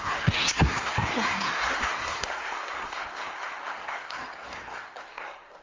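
Studio audience applauding steadily, then fading out over the last second or two.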